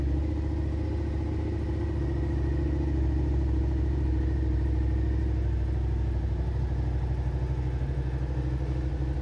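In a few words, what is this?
motorcycle engine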